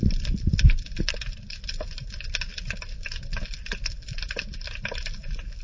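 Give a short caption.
Dense, continuous crackle of snapping shrimp and other reef clicks heard underwater through a camera housing.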